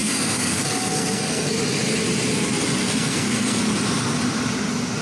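Passenger train carriages rolling slowly past as the train pulls out: a steady rumble of wheels on the rails.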